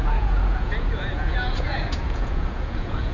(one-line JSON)
{"title": "金山面公園, Hsinchu City - Walking in the park", "date": "2017-09-27 14:48:00", "description": "Walking in the park, Binaural recordings, Sony PCM D100+ Soundman OKM II", "latitude": "24.78", "longitude": "121.02", "altitude": "92", "timezone": "Asia/Taipei"}